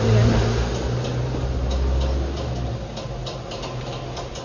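Low, steady rumble like a running vehicle, easing off about three seconds in, with faint irregular clicks over it.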